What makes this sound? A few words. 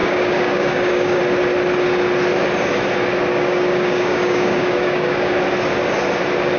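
factory machinery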